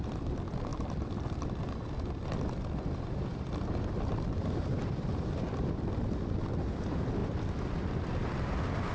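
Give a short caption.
Wind buffeting the microphone of a camera on a moving bike.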